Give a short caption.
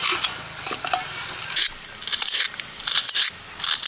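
Kitchen knife slicing a red onion on an aluminium plate.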